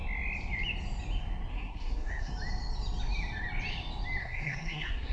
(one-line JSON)
{"date": "2021-07-05 04:00:00", "description": "04:00 Berlin, Königsheide, Teich - pond ambience", "latitude": "52.45", "longitude": "13.49", "altitude": "38", "timezone": "Europe/Berlin"}